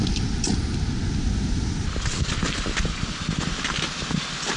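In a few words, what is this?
footsteps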